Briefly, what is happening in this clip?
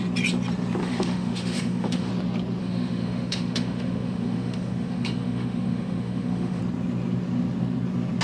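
A steady low electrical hum, with scattered light clicks and ticks over it.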